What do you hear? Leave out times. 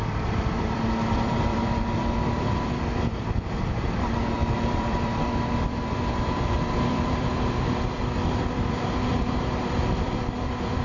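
Engine of a moving road vehicle running at a steady note under heavy wind and road noise.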